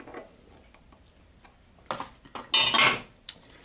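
Light clicks of a screwdriver and a 220 V plug being handled on a bench. A short rattle comes about two seconds in, and a louder clatter a little under three seconds in.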